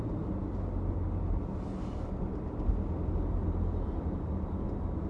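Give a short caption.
A car driving on city streets: a steady low rumble of engine and tyre noise that swells briefly a couple of times, with a few faint clicks and rattles.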